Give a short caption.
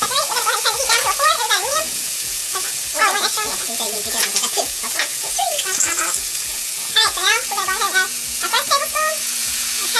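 Diced onion, bell pepper and tomato sizzling in a nonstick frying pan, with a steady hiss of frying. Liquid plant-based JUST Egg is added and spread around the pan with a spoon as it keeps sizzling.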